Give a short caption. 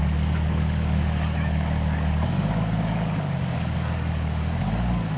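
Off-road 4x4 engine running at steady revs.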